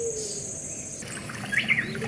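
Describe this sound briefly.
Outdoor wetland ambience: birds chirping and calling over a steady wash of trickling water.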